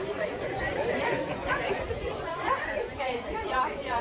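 Several people talking at once: the overlapping chatter of a group of guests, with no single voice standing out.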